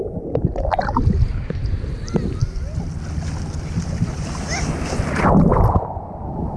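Sea water sloshing and splashing around a waterproof action camera in shallow surf, with a muffled rumble while the camera is underwater. A louder surge of water comes a little past five seconds in.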